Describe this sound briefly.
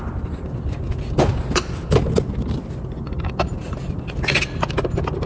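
Small metal screws and a screwdriver clicking and clinking on a workbench as a ceiling fan motor's cover is unscrewed and handled.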